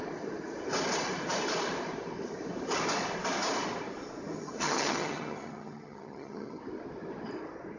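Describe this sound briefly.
New York City Subway R46 train departing the station past the platform.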